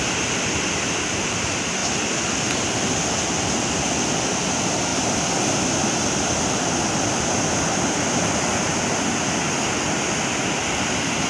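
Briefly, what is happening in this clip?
Sea surf washing onto a sandy beach.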